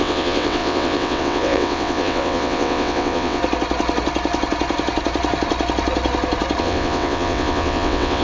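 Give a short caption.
Piston air compressor running steadily with a fast, even thumping pulse, supplying air for a paint spray gun.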